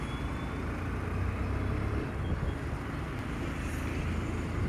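Steady low rumble of riding a motorcycle in city traffic: the bike's engine and wind noise on the microphone, with no sharp events.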